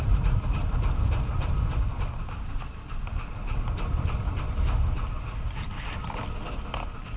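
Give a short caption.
Small fishing boat's engine running steadily at slow trolling speed: a constant low rumble with a fast, even ticking over it.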